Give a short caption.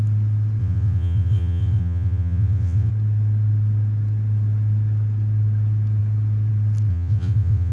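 A loud, steady low hum, unchanging throughout, with faint voices murmuring in the background early on.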